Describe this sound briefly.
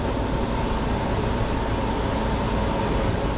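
Cabin noise of a gas Class A motorhome under way: a steady low rumble from its 8.1-litre Vortec V8 and road noise from the tyres, heard from inside the cab.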